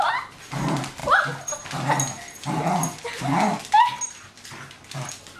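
Wire-haired fox terrier making noises in play: a string of short yelps and barks about one a second, several of them rising sharply in pitch, with lower-pitched calls in between.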